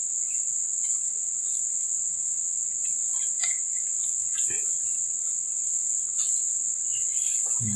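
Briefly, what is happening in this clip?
Steady, high-pitched insect chorus, a continuous shrill drone at two high pitches.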